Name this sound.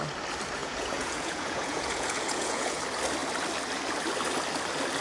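stream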